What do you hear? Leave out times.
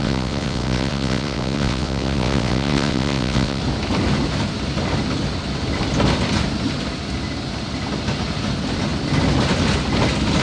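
Steady rumble and rattle of a vehicle travelling over a rough, unpaved gravel road.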